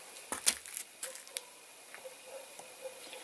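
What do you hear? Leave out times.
Snow crunching and crackling with scattered clicks and knocks around a pot of hot syrup set down in a snowbank.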